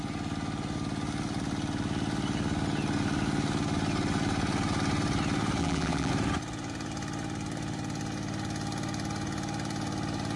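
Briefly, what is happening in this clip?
Two-wheel walking tractor's single-cylinder diesel engine running steadily while plowing a flooded rice paddy.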